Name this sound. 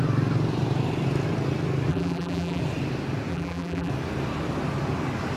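vehicle engine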